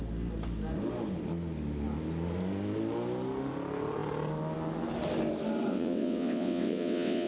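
BMW M1000RR superbike's inline-four engine pulling away, its pitch climbing over about three seconds and then holding steady.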